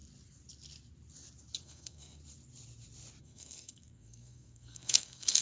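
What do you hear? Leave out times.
Dry crackling and rustling close to the microphone, in irregular bursts, with two sharper, louder crackles.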